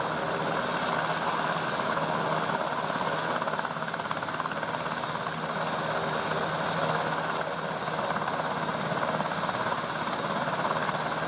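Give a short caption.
Sikorsky UH-60 Black Hawk helicopter running on the ground: its twin turbines and turning rotor make a loud, steady noise with no change in pitch or level.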